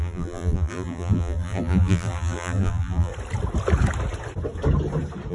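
Wind buffeting the microphone in uneven gusts, with seawater sloshing against a small boat's hull.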